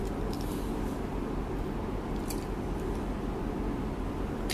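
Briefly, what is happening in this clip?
Clear plastic blister pack of a Hot Wheels car being handled as the die-cast toy car is taken out.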